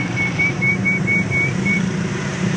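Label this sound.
whistling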